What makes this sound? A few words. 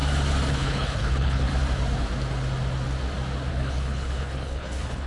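car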